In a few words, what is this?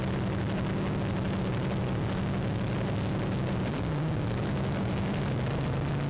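dragster engine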